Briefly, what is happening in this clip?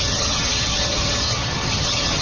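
Handheld 100 W pulsed laser rust cleaner working over a rusty steel plate: a steady high-pitched hiss as the beam strips the rust to bare metal.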